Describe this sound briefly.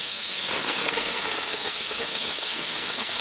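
Electric angle grinder with an abrasive disc grinding the flat of a steel knife blade cut from a brush-cutter blade. It makes a steady hissing grind with a thin high whine running through it.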